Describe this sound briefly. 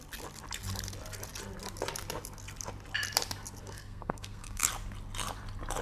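A person chewing a mouthful of crisp lettuce wrapped around boiled pork intestines.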